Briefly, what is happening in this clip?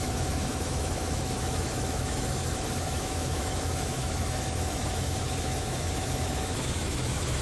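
Helicopter in flight: a steady drone of engine and rotor noise with a strong low rumble.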